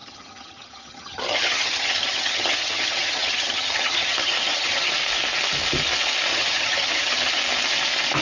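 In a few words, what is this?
frying food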